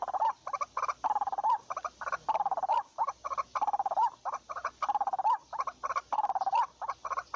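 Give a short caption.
White-breasted waterhen (ruak-ruak) calling.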